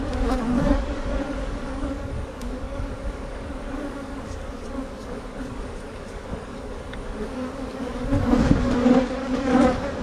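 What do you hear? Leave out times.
Honeybees buzzing around an open hive in a steady hum.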